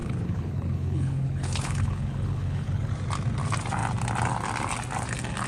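A garden hose's water stream pouring onto the vinyl floor of a nearly empty above-ground pool, splashing steadily as the pool fills, over a steady low hum with a few faint knocks.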